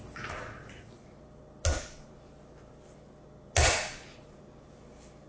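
A ball of flour tortilla dough slapped down onto a granite board twice, about two seconds apart, between softer sounds of the dough being kneaded.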